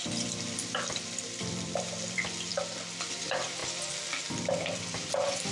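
Chopped onions frying in hot oil in an aluminium pressure cooker on a low flame, with a light sizzle. A spoon scraping the onions off a wooden board makes scattered clicks against the board and the pot.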